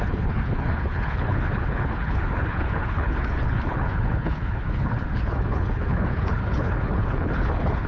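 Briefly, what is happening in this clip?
Steady wind rush over the microphone of a road bike ridden at about 32 mph, with tyre noise on wet pavement.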